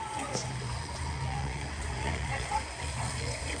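A steady low hum with faint, indistinct voices in the background.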